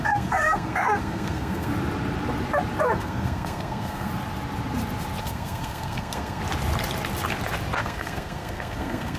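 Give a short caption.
A puppy whimpering in short, high calls that slide in pitch.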